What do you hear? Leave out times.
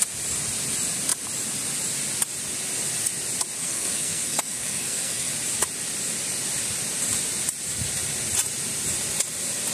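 A steady rushing hiss, with light scrapes and clicks of a small shovel digging into soil.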